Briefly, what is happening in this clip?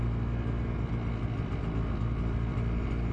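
ATV engine running under way on a dirt trail, heard from the rider's seat.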